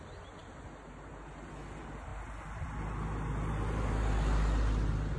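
Steady rush of wind and distant surf, swelling into a louder low rumble about two and a half seconds in that peaks and then fades before the end.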